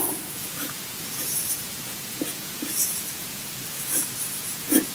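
Pencil scratching faintly on paper in a series of short strokes with brief pauses between them.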